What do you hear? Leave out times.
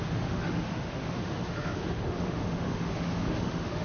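Boat under way: a steady low engine drone under a rush of water from the wake, with wind buffeting the microphone.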